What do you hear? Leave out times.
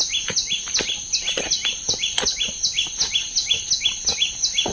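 Insects calling in forest.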